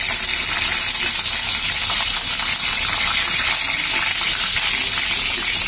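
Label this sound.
frying spices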